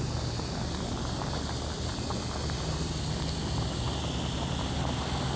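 Water at a rolling boil in a small camp-stove pot, bubbling and crackling over the steady low rumble of the stove's burner.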